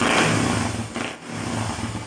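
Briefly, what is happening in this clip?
Kawasaki D-Tracker 250's single-cylinder four-stroke engine running through an aftermarket DELTA muffler.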